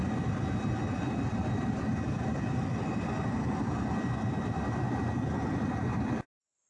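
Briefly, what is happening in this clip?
Loud, steady aircraft engine drone with a high whine in it, heard from aboard.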